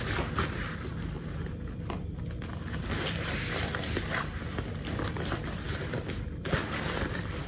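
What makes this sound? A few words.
zipper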